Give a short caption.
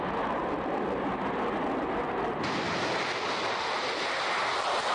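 F-35 Lightning II jet engine noise.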